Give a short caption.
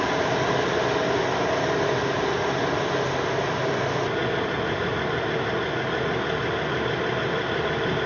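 Portuguese CP diesel multiple unit's engine running with a steady drone of several tones as the train pulls out of the station and moves off along the track.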